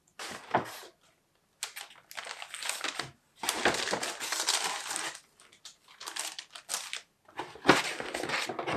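Large paper shopping bag rustling and crinkling as it is handled, in irregular bursts.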